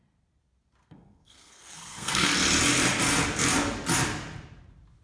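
Cordless power drill driving a screw through a steel ceiling panel. The motor starts about a second in, runs loudest for about two seconds as the screw goes in, then winds down near the end.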